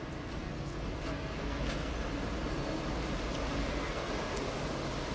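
Steady urban road-traffic rumble, a low, even noise that swells slightly through the middle, with a few faint clicks.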